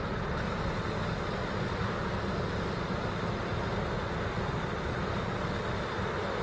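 Diesel engines of a wheel loader and a heavy recovery truck running steadily, a low, even rumble.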